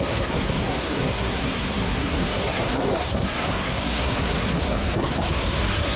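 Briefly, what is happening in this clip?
Steady roar of a large waterfall, Athirappilly Falls, its water plunging onto the rocks below in a dense, even rush with a deep rumble.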